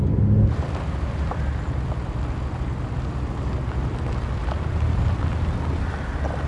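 Car engine running with road and traffic noise; the low engine hum gives way suddenly to a broader, hissy road-noise ambience about a second in.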